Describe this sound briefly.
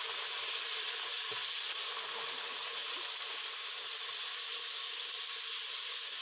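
Meat pieces sizzling in hot ghee in a metal cooking pot: a steady frying hiss.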